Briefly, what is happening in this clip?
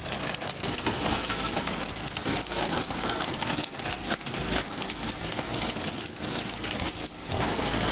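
A fishing boat's engine running under a steady rush of churning water, with frequent knocks as tuna caught on poles slap onto the deck.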